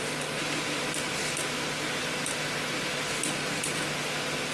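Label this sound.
computer mouse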